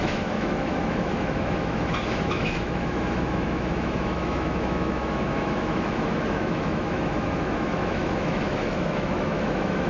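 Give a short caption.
Inside a ZF Volvo B7TL double-decker bus under way: the steady drone of its six-cylinder diesel engine and drivetrain with road noise, and the loud engine cooling fan.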